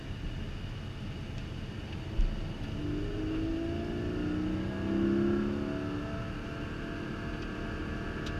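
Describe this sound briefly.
Onboard sound of a 2022 Porsche Cayman GT4's naturally aspirated flat-six engine being driven hard on track, heard inside the cabin.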